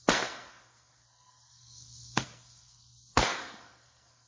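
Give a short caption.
Hand-held ten-ball roman candle firing.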